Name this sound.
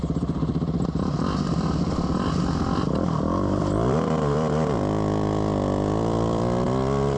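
mower engine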